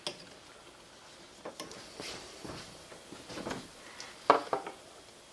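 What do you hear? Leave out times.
Handling sounds of hands and a thin metal pick tool working at coolant hoses and plastic connectors in a car's engine bay.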